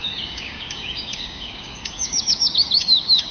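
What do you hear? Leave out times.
Songbirds chirping over a faint steady hiss.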